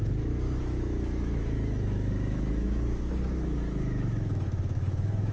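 Motorcycle engine running under way, its pitch dipping and then climbing back up about halfway through, over a steady rush of noise.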